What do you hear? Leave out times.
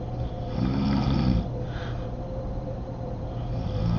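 A woman snoring in deep sleep.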